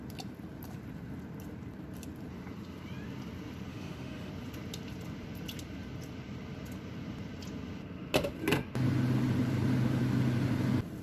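Kitchen handling sounds: food going into a stainless steel pot of water, small clicks and knocks over a steady background noise. About eight and a half seconds in come a couple of loud knocks, then a loud low hum for about two seconds that stops suddenly.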